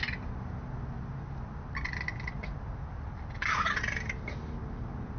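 Raccoon chittering in three short raspy bursts, the loudest about three and a half seconds in.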